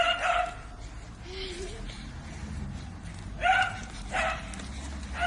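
A dog barking: about five short barks, a quick pair, then single barks a few seconds later.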